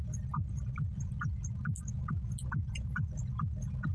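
A steady low hum with a soft, regular thudding pulse, a little over two thuds a second.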